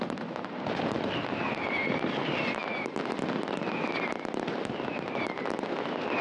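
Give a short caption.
Fireworks display: a dense, continuous barrage of bangs and crackling from aerial shells bursting.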